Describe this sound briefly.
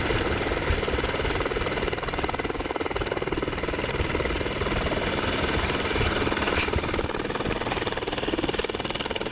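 Light helicopter hovering close by and settling onto its skids: a steady, loud rapid beat of the main rotor blades with a high whine from the engine over it.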